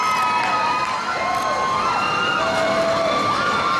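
Crowd of fans cheering and shouting, with many high voices calling out over one another.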